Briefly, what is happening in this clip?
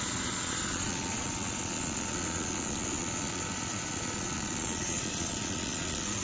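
Rotary tattoo machine running steadily, a continuous electric hum made of several even tones, as the needle works ink into skin. The hum shifts slightly in pitch a few times.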